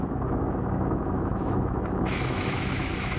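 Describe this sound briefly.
Airbrush hissing in bursts as its trigger is worked.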